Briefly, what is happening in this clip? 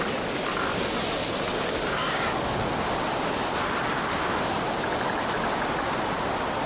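Storm at sea heard from aboard a boat: a steady, loud rush of wind and breaking waves.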